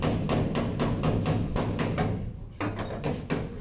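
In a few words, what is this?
hammer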